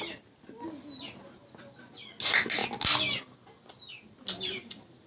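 Aluminium can of carbonated soda pulled open: a few sharp cracks and a pop about two and a half to three seconds in, with a short hiss of escaping gas. Wet chewing and lip-smacking sounds come and go around it.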